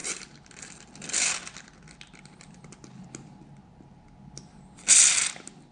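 Aerosol lubricant sprayed onto a needle bearing in short bursts: a few brief hisses in the first two seconds and one louder half-second spray about five seconds in, with small clicks of handling between.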